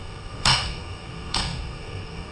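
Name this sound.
computer clicks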